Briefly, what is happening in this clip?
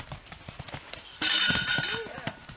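Horse's hooves beating on a sand arena as it canters under a rider, a long run of irregular hoofbeats.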